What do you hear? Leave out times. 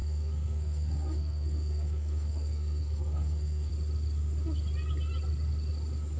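Steady low rumble outdoors, with a few faint bird calls.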